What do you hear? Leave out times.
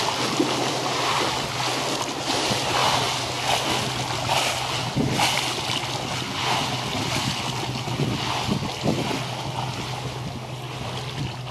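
Choppy bay water lapping and splashing against a rocky shoreline, with wind buffeting the microphone.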